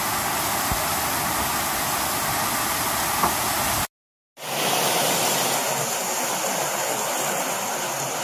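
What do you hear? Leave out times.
Heavy rain falling as a dense, steady hiss, with a few faint ticks.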